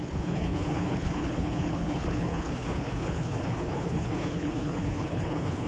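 Spray paint booth ventilation fans running: a steady rush of air with a low hum.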